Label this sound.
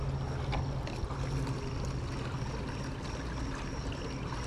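motor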